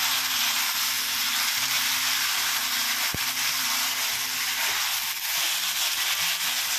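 Cubed brinjal and potato sizzling in hot oil in a stainless steel kadhai while being stirred and sautéed with a silicone spatula: a steady frying hiss.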